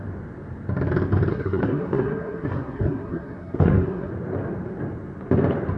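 Fireworks going off: a sudden bang about a second in followed by crackling, then further bangs near four and five and a half seconds, each trailing off.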